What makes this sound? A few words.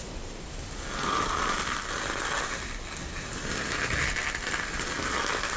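crinkling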